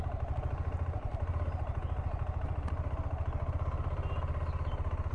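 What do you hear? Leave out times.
KTM 390 Adventure's single-cylinder engine running at low, steady revs as the bike moves off slowly, with a fast even pulse and no revving.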